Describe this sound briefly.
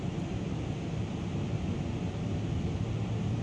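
Cabin ride noise inside a Siemens SD-160 light rail car under way: a steady low rumble with a hiss above it.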